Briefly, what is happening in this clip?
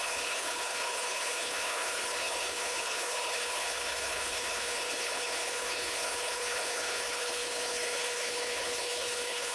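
Handheld hairdryer running steadily: a constant rush of air with a steady motor whine, blowing wet fluid acrylic paint across the canvas.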